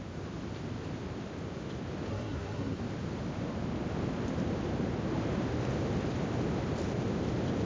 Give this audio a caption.
Larun Mountains Low QuietWind
Vent doux sur les montagnes de La Rhune, pays Basque.
Quiet wind over Larun mountains, Basque country.
Recorded w/ Schoeps MSTC64 ORTF & Sound Devices 633
wind, montagnes, quiet, pais-basco, mountains, rhune, larun, euskadi, pays-basque, fied-recording